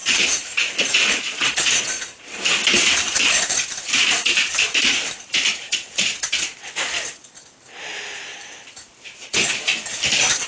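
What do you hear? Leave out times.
A dog's claws clicking and scrabbling on a hard kitchen floor as it dashes, skids and turns chasing a laser dot, in rapid bursts of clicks with short pauses between them.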